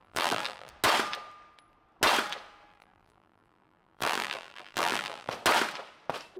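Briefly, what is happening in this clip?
About seventeen 9mm pistol shots from a Glock 19 Gen 4 fitted with a Radian Ramjet + Afterburner compensator.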